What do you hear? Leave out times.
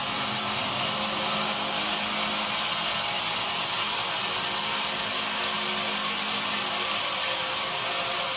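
A large band sawmill running, its blade sawing lengthwise through a mahogany log with a steady high hiss.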